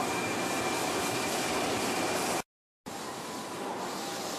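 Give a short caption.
Keihan 6000-series electric train (set 6012) running along curved track and passing close by, its running noise growing louder as it nears.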